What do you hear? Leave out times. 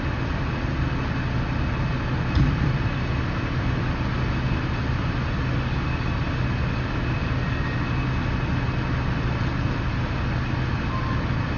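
Fire engine's diesel engine running with a steady low rumble.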